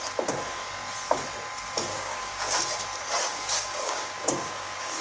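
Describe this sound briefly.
Wooden spoon stirring thick masala paste as it fries in a steel pot, scraping the bottom and sides with irregular knocks against the metal.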